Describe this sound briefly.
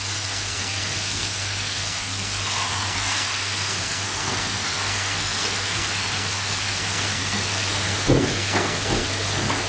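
Fish fillets sizzling in oil in a hot ridged grill pan over a gas flame: a steady frying hiss, with a few short knocks of the pan and utensils scattered through it.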